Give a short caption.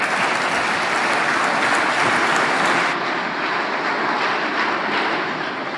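Audience applauding.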